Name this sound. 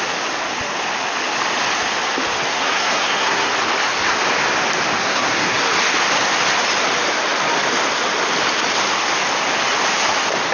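ocean waves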